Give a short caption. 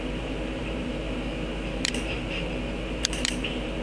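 Computer mouse clicks, several in quick pairs like double-clicks, over a steady electrical hum and hiss.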